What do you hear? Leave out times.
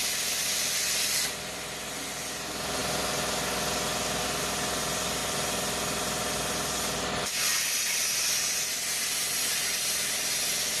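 ArcDroid CNC plasma cutter's torch cutting through a steel handsaw blade: a loud, steady rushing hiss of the plasma arc and its air.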